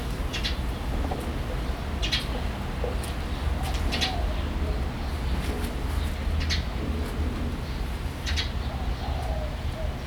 Birds singing, In front of the temple
Zoom H2n MS+XY
金門縣 (Kinmen), 福建省, Mainland - Taiwan Border